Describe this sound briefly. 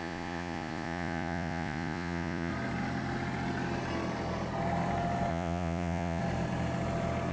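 Kubota compact tractor's diesel engine running steadily while it works its front loader.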